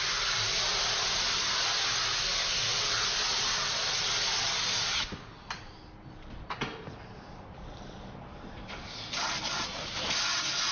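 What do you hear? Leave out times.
Water jet from a handheld spray gun hissing as it sprays into a tanker compartment through the open manhole, rinsing and pushing out the last of the thick product.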